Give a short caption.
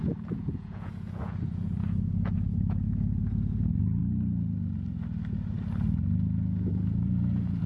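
Engine and cut-off exhaust of a 2019 Toyota Highlander running as it crawls along a rocky dirt trail, the engine note rising and falling with the throttle, with occasional small knocks.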